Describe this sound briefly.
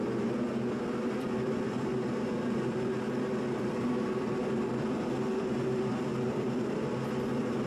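MXJ218 log crusher (sawdust making machine), driven by a large electric motor, running steadily with no log being fed: a loud, even mechanical hum with several steady low tones.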